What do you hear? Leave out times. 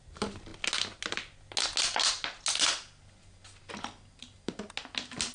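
Handling noise.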